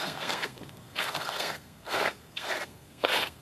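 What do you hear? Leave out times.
A hand wiping damp potting mix across a filled 50-cell plastic seed tray to level it off.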